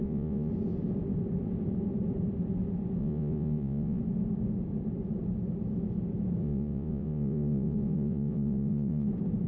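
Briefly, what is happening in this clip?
Steady road and tyre noise of a moving car heard inside the cabin, a constant low hum.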